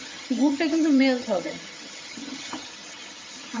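Grated coconut and jaggery sizzling with a steady hiss in a non-stick pan while a wooden spatula scrapes and stirs it, the mixture cooking down for coconut sweets. A voice speaks briefly during the first two seconds, and there is a single sharp click around the three-quarter mark.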